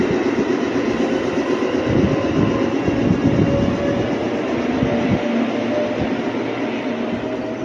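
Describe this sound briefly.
Meitetsu electric train pulling away. Its running noise fades steadily while a motor whine slowly rises in pitch, the sign of the train accelerating.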